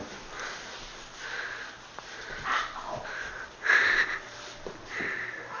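Cat hissing in a fight, a string of short breathy bursts at uneven spacing, the loudest about three and a half seconds in.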